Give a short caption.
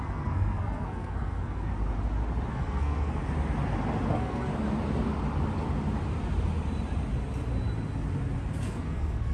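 Steady road traffic on a busy city avenue, the rumble of cars passing and rising and falling.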